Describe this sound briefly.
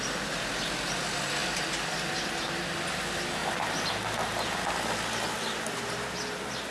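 A Nissan SUV's engine running steadily as the car rolls slowly in over gravel and pulls up.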